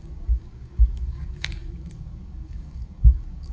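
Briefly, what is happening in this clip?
Silicone spatula mashing and stirring cream cheese in a glass bowl: irregular sticky squelches and short taps as the cheese is worked smooth.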